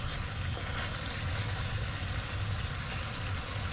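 Short ribs and cauliflower sizzling steadily in an enamelled pot as they are stirred with a wooden spatula: the cooking water has boiled off and the food is now sautéing.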